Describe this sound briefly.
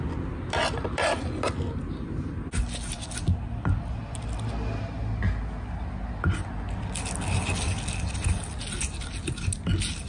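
A kitchen knife scrapes chopped vegetables off a wooden tray into a stone mortar, with a string of sharp clicks and knocks as the blade and pieces strike the board and stone.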